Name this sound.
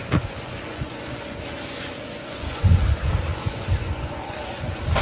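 chalk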